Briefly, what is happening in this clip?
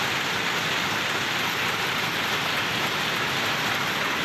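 Steady, loud din of many power looms running in a weaving shed, a dense unbroken clatter with no single stroke standing out.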